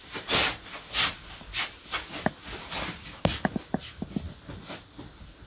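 Soft swishing steps of tabi-socked feet sliding across tatami, about one every half second, followed by a run of small clicks and light knocks.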